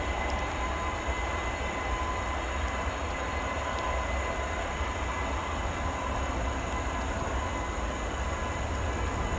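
Airbus A300 freighter's jet engines at taxi power: a steady distant rumble and hiss with a steady high whine.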